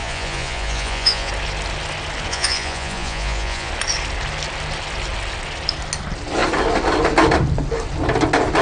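Chicken in brown sauce simmering and sizzling in a frying pan while fresh cream is poured in, a steady hiss. Near the end it grows louder as a wooden spatula stirs the sauce in the pan.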